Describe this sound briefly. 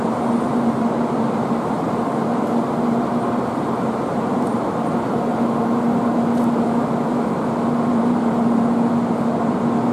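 Electric motor equipment of a Kyushu Shinkansen N700-series train humming steadily, a low steady tone with fainter higher tones over a wide hiss.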